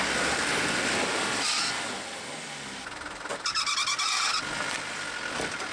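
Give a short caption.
Land Rover Defender engine labouring at low revs, its pitch rising and falling as the truck crawls over a rocky step off-road.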